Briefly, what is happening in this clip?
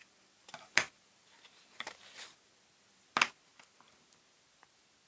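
Light taps and clicks of hands working with scissors, a roll of double-sided tape and a paper strip on a cutting mat.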